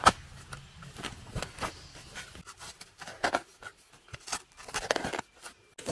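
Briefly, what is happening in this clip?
Hand work on wood.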